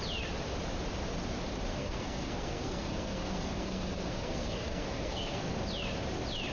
Tanyard Creek Trail, Atlanta, GA, USA - Next To A Bridge At Tanyard Creek Trail
Right next to a bridge that passes over the creek at Tanyard Creek Trail. People are traveling over the bridge on the right side, and water can be heard faintly over the sound of trees blowing in the wind. Birds and traffic create sounds in the distance. A low cut was added in post.
[Tascam Dr-100mkiii & Primo Clippy EM-272]
9 May 2021, 16:45